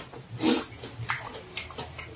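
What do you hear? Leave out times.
Close-up mouth sounds of a person slurping and chewing fried egg noodles, with short wet slurps and breaths.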